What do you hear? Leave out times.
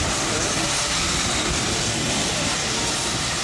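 Steam locomotive venting steam with a steady hiss over a low rumble.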